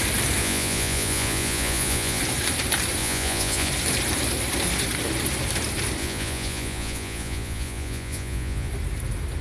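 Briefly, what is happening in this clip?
A hail shower.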